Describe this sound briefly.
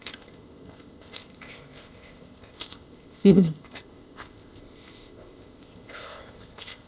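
Close-up mouth sounds of people eating crispy fried food: chewing with scattered crunches and small clicks over a faint steady hum.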